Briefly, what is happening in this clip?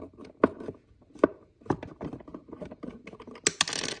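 Wooden toy trains and small toy pieces being handled, pushed and set down on a play table.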